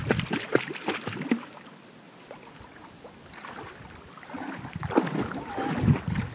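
Shallow water splashing and sloshing from wading, in two spells with a quieter gap between. A brief whine near the end.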